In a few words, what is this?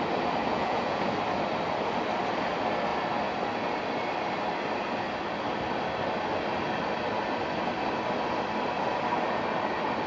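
freight train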